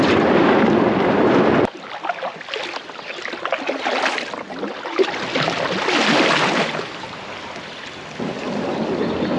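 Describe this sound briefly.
Plastic kayak hull dragging over creek gravel and through shallow running water, a loud steady scraping rush.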